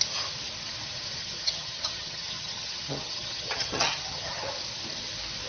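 Pea shoots and prawns sizzling steadily as they stir-fry in a pan, with a few short taps and scrapes of a utensil against the pan, the loudest about three and a half seconds in.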